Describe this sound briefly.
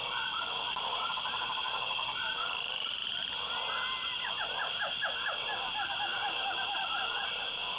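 A chorus of frogs croaking in quick rattling trains over a steady high-pitched hum.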